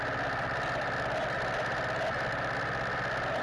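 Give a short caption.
Zetor 25 tractor's two-cylinder diesel engine running steadily as it drives, loud, heard from right beside its upright exhaust stack.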